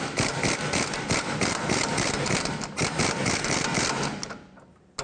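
Air impact gun hammering on a rusted 14 mm sway bar link nut, a rapid continuous rattle lasting almost five seconds that stops near the end. The stud is held from behind with locking pliers, and the nut turns only a little.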